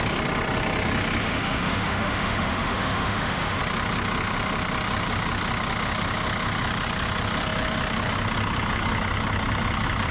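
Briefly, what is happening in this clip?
12-valve Cummins 5.9 L turbo-diesel inline-six idling steadily, heard up close with the hood open.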